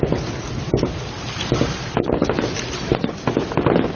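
Distant aerial fireworks shells bursting: a string of sharp bangs at uneven intervals, coming several a second in the second half.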